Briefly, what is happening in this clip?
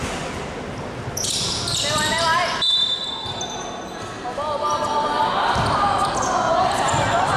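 Basketball bouncing on a hardwood gym floor, a few separate bounces, with players' voices calling out and echoing in the large hall.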